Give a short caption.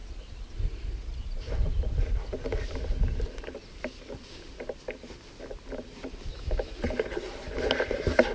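A person walking through grass: heavy footfalls, rustling and handling noise close on the camera microphone.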